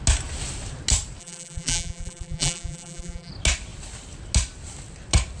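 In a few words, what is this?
hoe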